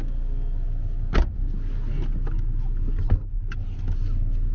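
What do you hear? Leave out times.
Cabin noise inside a mid-2000s Audi hatchback.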